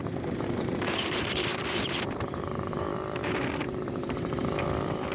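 A vehicle's engine running steadily while travelling along a rough dirt road, with road noise over it.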